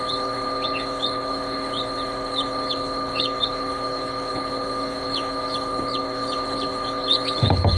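Newly hatched chicks peeping: a running string of short, high, falling chirps over a steady incubator hum. About seven seconds in there is a brief cluster of louder bumps.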